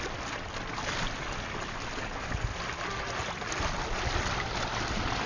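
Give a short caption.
Water rushing and splashing along the hull of a small electric boat under way on a canal.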